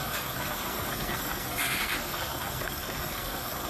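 Fish curry simmering in a frying pan: faint, steady bubbling with scattered small pops, and a short, louder hiss about two seconds in.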